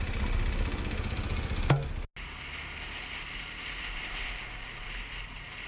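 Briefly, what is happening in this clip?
Motorcycle riding with heavy wind roar on a helmet microphone and the engine pitch rising and falling.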